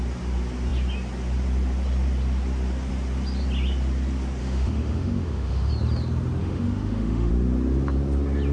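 Low hum of a motor vehicle's engine that changes pitch about four and a half seconds in and rises over the last few seconds, as if accelerating. Short bird chirps come through now and then.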